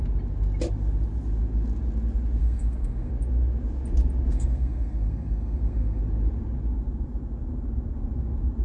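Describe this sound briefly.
A car driving along.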